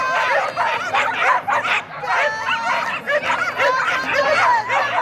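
Several dogs barking at once, a dense run of overlapping high barks with no break, the excited barking of flyball dogs waiting to race.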